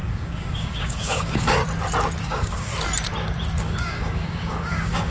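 Labrador retriever working a scent track gives a short, sharp yip about one and a half seconds in, with brief whimpering sounds around it, over a steady low rumble.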